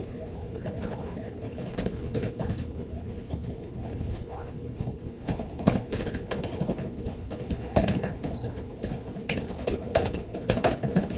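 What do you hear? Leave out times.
Computer keyboard being typed on in quick, uneven runs of keystrokes. The clicks are quiet, over a steady low hum.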